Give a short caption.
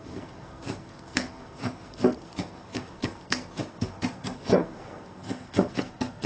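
A metal spoon crushing lumps of shiratamako (glutinous rice flour) in a glass bowl.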